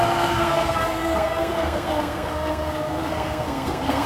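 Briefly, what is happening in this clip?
Radio-controlled speedboat's motor whining as it runs at speed across the water.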